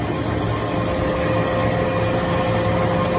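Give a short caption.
Hydraulic metal-chip briquetting press running, a steady machine hum with several held tones as its ram compacts metal chips.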